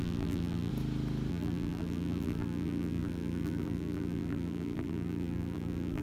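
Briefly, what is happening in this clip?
A water pump running steadily with an even hum, pumping water out of a pond through a long discharge hose.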